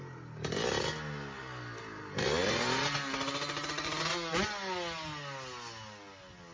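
Drag-racing motorcycle engine with an expansion-chamber exhaust, revved on the start line. It gives a short blip about a second in and a sharp rise about two and a half seconds in, and then the revs sink slowly. A sharp crack comes about four and a half seconds in.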